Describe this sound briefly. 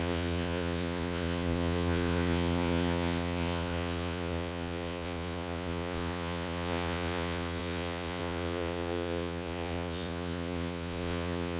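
Freight train cars (covered hoppers, tank and box cars) rolling past close by: a steady rumble with wheels clicking over the rail joints.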